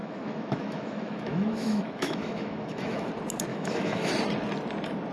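Metal spoon and fork clinking and scraping against a plate, a few sharp clinks including two in quick succession about halfway through, over a steady background hum.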